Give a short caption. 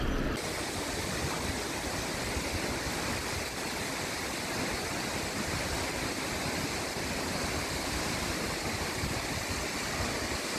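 Steady rushing water with a deep rumble underneath.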